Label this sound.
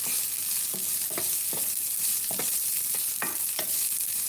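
frying food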